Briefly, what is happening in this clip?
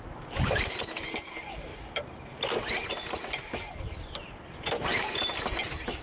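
Cold start of a Craftsman mower's 6.5 HP Briggs and Stratton engine after a long time in storage.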